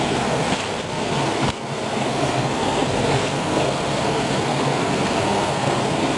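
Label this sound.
waterfall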